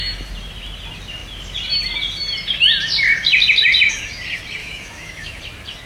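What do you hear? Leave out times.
Birds singing faintly: three phrases of rapid, repeated chirping notes with short pauses between them.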